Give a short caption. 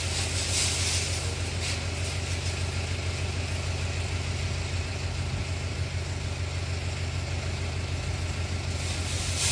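An engine running steadily, a constant low drone.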